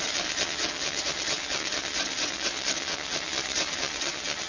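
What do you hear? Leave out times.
Outsole stitching machine running, its awl and hooked needle punching and stitching through the boot's outsole, midsole and welt.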